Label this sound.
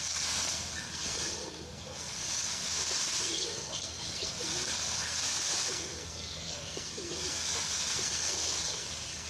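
peacock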